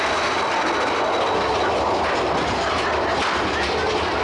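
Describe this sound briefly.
Big Thunder Mountain Railroad mine-train coaster running along its track through a tunnel: a steady, loud rumble and clatter of the train's wheels on the rails.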